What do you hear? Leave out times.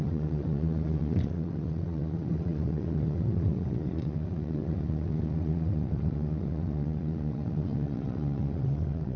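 Minivan on the road.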